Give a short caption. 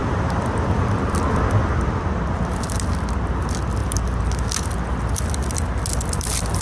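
Crispy, flaky black porous lump crackling and crunching as fingers press and handle it.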